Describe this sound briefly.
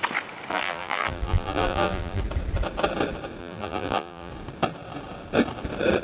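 Handling noise from a handheld camera: a faint hiss.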